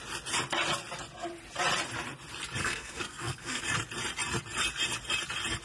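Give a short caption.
Metal poker scraping and knocking against burning logs and the stove's iron grate.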